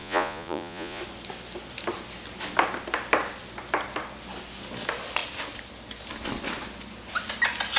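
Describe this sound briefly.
Cavalier King Charles Spaniel puppies scampering on a tiled floor and around a plastic ball-pit tub.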